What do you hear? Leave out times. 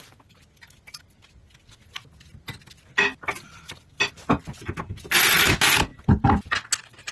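Metal clinks and knocks as a rear brake rotor and caliper are refitted by hand.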